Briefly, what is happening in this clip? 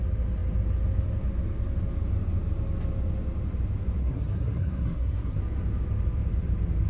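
A motor vehicle's engine and drive noise heard from inside the cabin.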